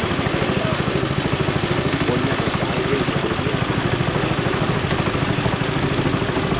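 A small boat's engine running steadily at a constant speed, with a rapid even pulse.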